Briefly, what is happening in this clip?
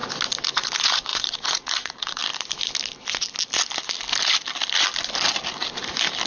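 Foil wrapper of a 2011 Panini Gridiron Gear football card pack being torn open and crinkled by hand.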